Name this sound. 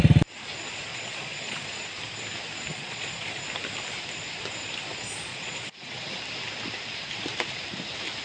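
motorcycle engine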